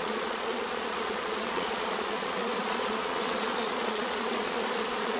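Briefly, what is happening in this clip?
A large honey bee swarm buzzing as a steady, unbroken hum.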